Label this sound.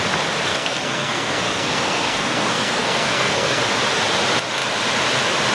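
waterfall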